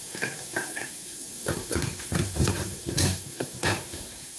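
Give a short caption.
Clicks and knocks as a Philco 3-in-1 hand blender's motor unit is fitted onto its chopper bowl.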